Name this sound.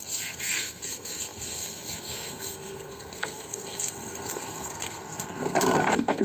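hose water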